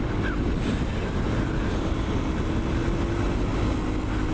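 Motorcycle engine running at a steady cruise, with heavy wind rumble on the microphone from riding.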